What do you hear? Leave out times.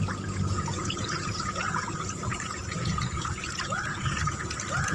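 River water trickling over stones, a steady wash.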